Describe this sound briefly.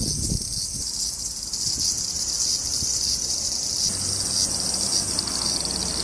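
Large brown cicada (aburazemi, Graptopsaltria nigrofuscata) singing at close range: a loud, steady, high sizzling drone with no pauses.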